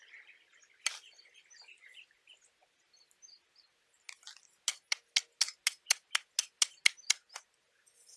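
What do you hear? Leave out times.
A small shovel scraping and scooping loose garden soil.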